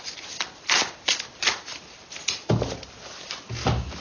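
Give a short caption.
A tarot deck being shuffled and handled in the hands over a cloth-covered table: a run of sharp card snaps and flicks.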